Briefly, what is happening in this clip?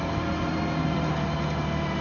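HUDDIG 1260C backhoe loader's diesel engine revving up and working hard under load as the machine ploughs through deep mud, with a few knocks.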